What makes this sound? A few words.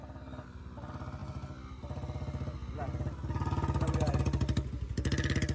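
motorcycle engine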